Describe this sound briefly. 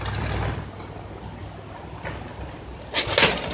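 Soft rustling.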